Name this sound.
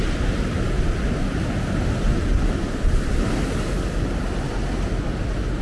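ocean waves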